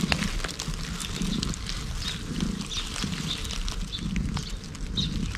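A tabby-and-white stray cat purring softly while being stroked, the purr coming in even pulses about twice a second. Faint crackles of dry leaves come and go.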